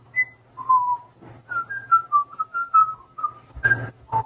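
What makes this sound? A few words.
whistling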